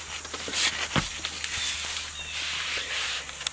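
Rustling and scuffing as a person gets down onto the ground while holding a phone camera, with a single sharp knock a little over half a second in.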